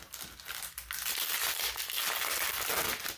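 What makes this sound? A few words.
card pack wrapper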